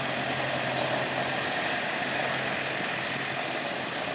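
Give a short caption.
Camper van engine running as the van drives slowly away across gravel.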